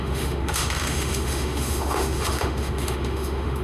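A page of a hardcover picture book being turned by hand, with soft paper rustles and crinkles about one second and two seconds in, over a steady low room hum.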